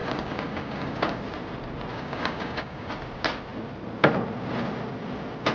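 Dry tea leaves rustling and crackling as hands sift them and let them fall onto a woven bamboo tray. A few sharp knocks, the loudest about three and a half seconds in.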